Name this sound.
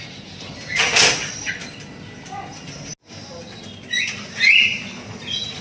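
lovebird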